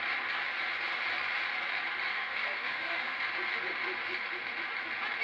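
Audience laughter and applause on an old vinyl record of a comedy sketch: a dense, steady wash, with faint voices under it.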